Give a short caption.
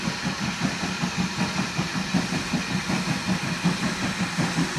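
Steam tank locomotive working a passenger train, its exhaust beating in a rapid, steady rhythm and growing steadily louder as it approaches.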